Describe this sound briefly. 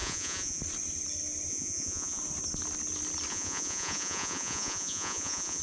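Steady high-pitched chorus of insects.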